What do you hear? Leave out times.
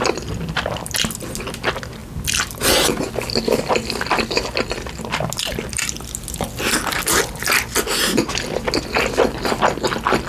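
Close-miked eating sounds: wet chewing and lip smacking of saucy instant black bean noodles and Spam, with a few louder noodle slurps.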